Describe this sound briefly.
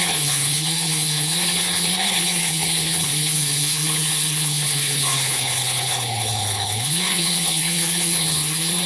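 Chainsaw running at high revs while cutting timber, its engine note sagging and recovering again and again as the chain bogs in the wood.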